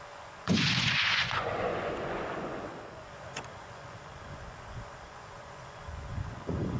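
A single hunting-rifle shot about half a second in, its report rolling away over the hillside for about a second. It is the cull shot that drops a red deer hind.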